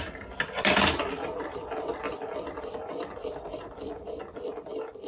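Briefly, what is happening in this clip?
Plastic balls rolling along the plastic tracks of a block-built marble run, a steady rolling rumble broken by four spells of rapid clattering and knocking as they drop down the stair-like steps and hit the chutes.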